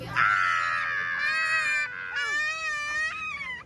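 A child's long, high-pitched scream of pretend fright. It is held for over a second and a half, then followed by a second long, wavering scream.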